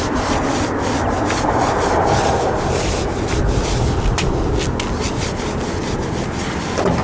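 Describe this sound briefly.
A car wheel being wiped with a wet rag.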